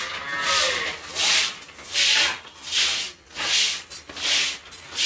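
A person drinking from a glass in steady gulps, a swallow with a breath about every three-quarters of a second.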